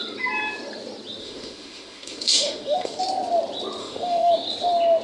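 Birds calling in the trees: a run of short repeated calls and higher chirps, with one brief sharp sound about two seconds in that stands out above them.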